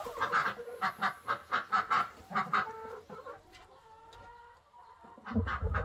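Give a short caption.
Domestic chickens in a coop clucking: a quick run of short clucks.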